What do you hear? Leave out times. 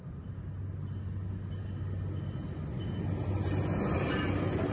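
A train passing a railroad grade crossing.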